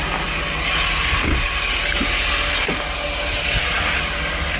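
Pickup truck's engine idling, with a loud clunk about one and a half seconds in and a lighter click near three seconds, as a door and its power running board are worked.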